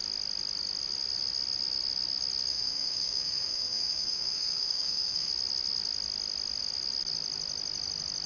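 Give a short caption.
A steady, high-pitched chorus of trilling insects.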